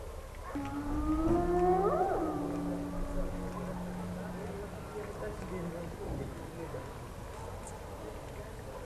Harar, Harargué, Éthiopie - Djib
Djib means Hyena in amharic.
This recording is devided in four parts.
The three first ones are taken from the window of the hotel tewodros, facing the empty lot/waste land (middle of the night, people and spring/sewer). at night hyenas are wandering in the city and shout, sometimes, lough, rarely. it was not possible to catch all of it in one recording. but those 4 are from the same night and certainly same group of hyenas. The last one was taken in the really late night (rooster, locusts) from outside the hotel. they don't laugh so often...